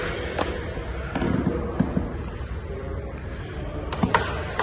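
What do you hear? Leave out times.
Scattered knocks and sharp clicks over steady low room noise.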